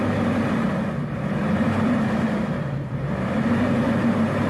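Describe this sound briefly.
Vögele Super 1803-3i asphalt paver's diesel engine running steadily.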